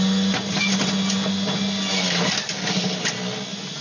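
Electric juicer motor running with a steady hum while broccoli stalks are fed down its chute, with several sharp knocks of the stalks and pusher. The hum drops slightly in pitch about two and a half seconds in as the motor takes the load.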